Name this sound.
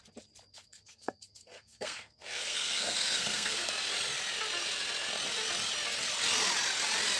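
drill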